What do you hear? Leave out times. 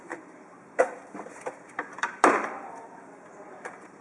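Cardboard trading-card pack boxes being handled and opened by hand: rustling with sharp taps and clicks.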